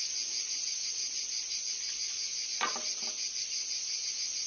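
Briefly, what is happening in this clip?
Steady, continuous chorus of crickets chirping, high-pitched, with a few short sharp knocks and clicks from food preparation.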